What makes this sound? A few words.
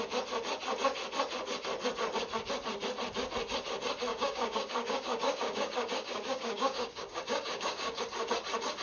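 handsaw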